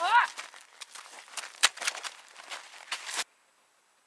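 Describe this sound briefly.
Rustling and crackling of someone pushing through spruce branches and moving over snow, with many small snaps and one sharp click.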